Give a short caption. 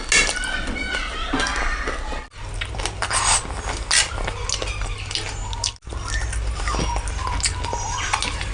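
Close-miked eating: wet chewing of dahi golgappa (puris in yogurt), with a steel spoon clicking and scraping on a steel plate. There are a few brief dropouts where the recording is cut.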